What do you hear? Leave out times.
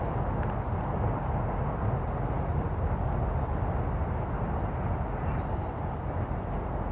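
A steady high-pitched insect trill, pulsing evenly, over a faint low rumble.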